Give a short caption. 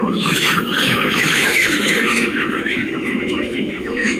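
A large flock of 32-day-old broiler chickens in a closed shed.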